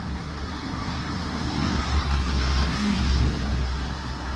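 Heavy diesel truck passing close as it comes downhill, its engine running with a low steady note that grows louder about halfway through as it goes by.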